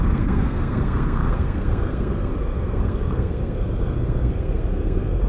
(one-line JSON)
{"title": "台中都會公園, Taichung City - city ambient", "date": "2017-10-09 19:47:00", "description": "Insects sound, Traffic sound, City environment sound, Firecrackers and fireworks, Binaural recordings, Sony PCM D100+ Soundman OKM II", "latitude": "24.21", "longitude": "120.60", "altitude": "296", "timezone": "Asia/Taipei"}